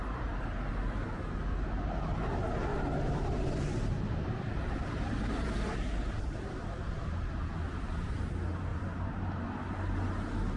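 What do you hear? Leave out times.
City street traffic: cars and other road vehicles running past with a steady rumble.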